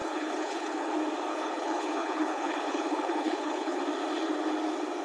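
Helicopter's turbine engine and rotors running steadily at a constant level, with no sudden change.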